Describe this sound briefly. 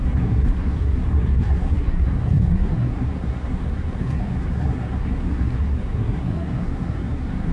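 Steady low in-cab rumble of a Scania S 500 truck driving at highway speed: engine and road noise. A few brief louder low swells rise out of it in the first two-thirds.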